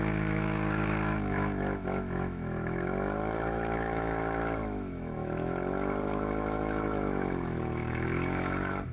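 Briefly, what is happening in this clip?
ATV engines revving hard through a mud hole, pitch rising and falling in repeated surges of throttle.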